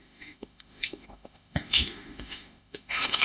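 A metal spoon clicking against a plate a few times, with a louder scrape about three seconds in.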